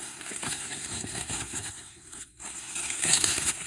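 Plastic bubble wrap crinkling and rustling as hands pull and unwrap it, with a brief lull a little past halfway.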